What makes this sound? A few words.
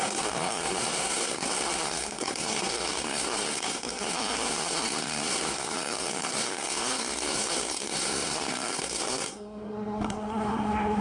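welder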